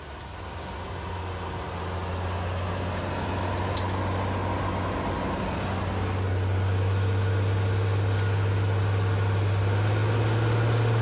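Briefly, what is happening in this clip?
Cessna floatplane's piston engine and propeller heard from inside the cabin, a loud steady drone.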